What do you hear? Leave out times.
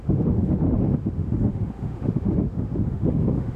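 Wind buffeting the camera's microphone.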